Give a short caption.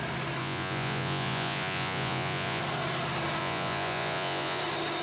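Two Norfolk Southern SD70ACe diesel-electric locomotives, each with a 16-cylinder two-stroke EMD 710 engine, approaching and passing; their steady engine drone grows louder as they near.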